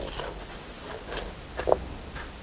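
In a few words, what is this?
knocks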